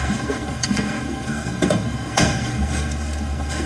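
A few light metallic clicks and taps as the brake master cylinder's cover is set back on and its wire spring clip is worked into place. The sharpest click comes near two and a half seconds in.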